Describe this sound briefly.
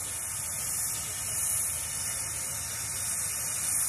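Steam hissing from Reading & Northern #425, a Baldwin Pacific steam locomotive.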